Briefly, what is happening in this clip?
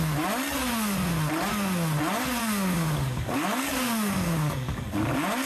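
A classic car's tuned four-cylinder engine, with twin carburettors and a Burton rocker cover, revved repeatedly from the driver's seat.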